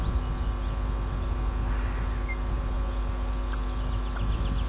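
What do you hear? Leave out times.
Short bird chirps and calls scattered over a steady hum made of several fixed tones, with a low rumble underneath.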